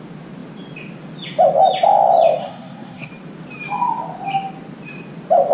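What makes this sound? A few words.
dove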